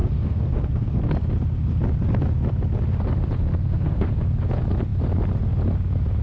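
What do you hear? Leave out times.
Steady wind and road noise from a moving car: a heavy low rumble with a rushing hiss over it, with wind buffeting the microphone.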